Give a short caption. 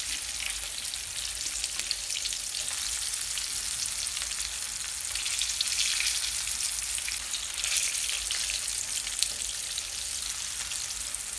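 Flour-dusted mackerel fillets frying in hot vegetable oil in a frying pan: a steady sizzle with fine crackling.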